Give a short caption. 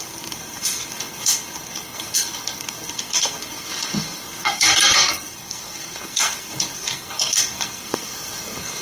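Scattered light clicks and taps of a screwdriver and small screws against the computer's plastic back cover.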